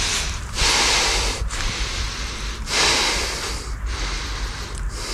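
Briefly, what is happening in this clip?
A person breathing hard after exertion.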